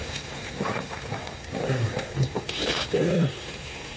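Whole mullet sizzling on a wire grill rack over hot coals, with clicks and scrapes of a metal spatula against the rack as the fish is turned over. A short murmur of voice comes between about two and three and a half seconds in.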